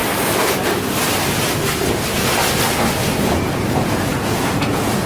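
Steady hiss of noise inside a moving-through train corridor, with light rustling and a few faint knocks.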